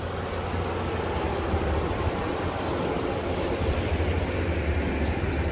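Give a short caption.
Case IH Steiger articulated four-wheel-drive tractor's diesel engine working under load while pulling a 12-bottom moldboard plow, a steady low drone.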